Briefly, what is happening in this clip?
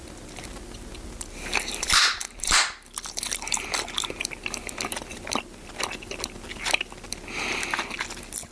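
Close-miked chewing gum being worked in the mouth with small wet clicks, broken by loud sharp gum pops.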